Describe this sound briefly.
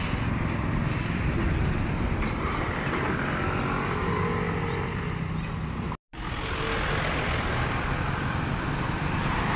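Roadside traffic dominated by heavy semi-trailer trucks running and pulling past.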